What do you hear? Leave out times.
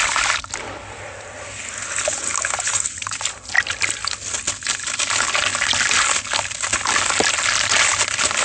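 Hands crumbling chunks of wet white sand into a tub of water: gritty crackling of the breaking sand mixed with sloshing and trickling as grains and water fall back in, with a couple of brief lulls.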